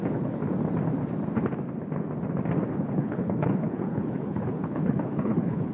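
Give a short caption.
Fireworks from a large display bursting many at a time: a steady, dense rumble of overlapping bursts with many sharp crackles through it and no pauses.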